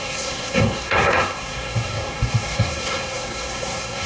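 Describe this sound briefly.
Onions, bell peppers and sliced sausage sizzling faintly in a sauté pan.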